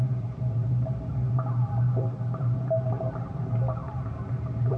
Gabaldón, Cuenca, España - Abandoned oil borehole
Two contact microphones placed on an oil borehole.
4 January 2004, ~16:00